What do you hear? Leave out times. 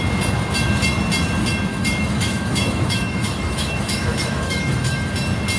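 Freight cars rolling past at a grade crossing: a steady, continuous rumble and clatter of steel wheels on the rails, with a thin high ringing tone held above it throughout.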